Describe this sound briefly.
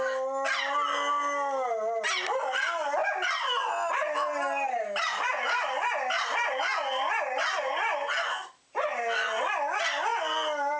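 Two dogs howling together in long, wavering, overlapping howls that rise and fall in pitch.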